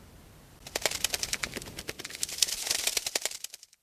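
Irregular crackling: a dense run of sharp ticks and crackles that starts about a second in and fades out just before the end.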